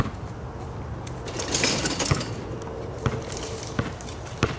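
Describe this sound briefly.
Basketball bouncing on an asphalt street.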